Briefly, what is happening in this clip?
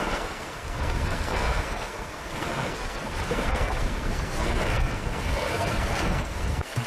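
Small wind-driven waves washing onto a sand beach.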